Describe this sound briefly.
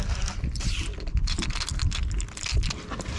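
Sharp clicks and light metallic clinks of a baitcasting rod, reel and swimbait hooks being handled on a bass boat deck.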